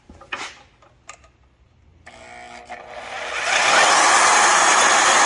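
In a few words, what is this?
band saw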